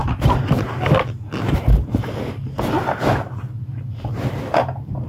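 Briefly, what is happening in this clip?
Scattered clicks, rustles and soft knocks from a phone camera being handled and moved along carpet.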